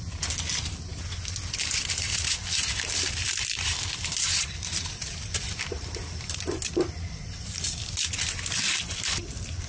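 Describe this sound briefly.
Onions' dry outer skins being peeled and torn off by hand with a kitchen knife, in a series of short, irregular rips.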